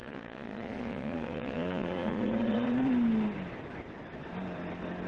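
Bajaj Dominar 400's single-cylinder engine accelerating, its pitch rising for about two seconds to its loudest, then dropping sharply about three and a half seconds in and running steadily after.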